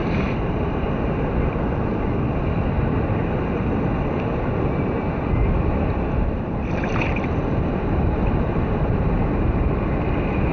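Steady wind rumbling on the microphone over choppy open water lapping against a kayak hull.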